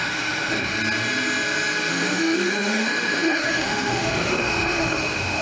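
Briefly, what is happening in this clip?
A five-axis CNC router at work on XPS foam: the spindle running steadily while the axis motors whine, their pitch gliding up and down as the head moves.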